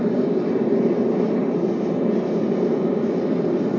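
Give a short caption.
Gas forge burners running with a steady, even rushing noise.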